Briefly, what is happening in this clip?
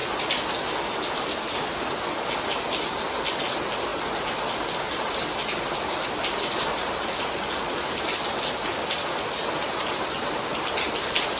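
Steady rain falling, with many individual drops ticking on a surface over an even hiss.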